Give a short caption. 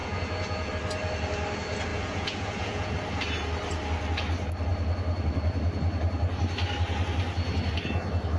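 HGMU-30 diesel-electric locomotive pulling an express train away from a station.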